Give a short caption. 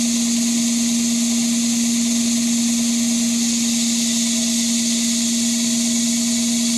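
Log band saw ripping a large log lengthwise, with a steady hum under the high hiss of the blade cutting through the wood, at an even level.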